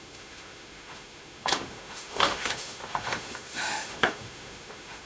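Hard plastic clicks, knocks and a brief scrape as a swivel wheel is worked into its socket on a baby walker's plastic base. There is a sharp click about one and a half seconds in, then a run of smaller clicks.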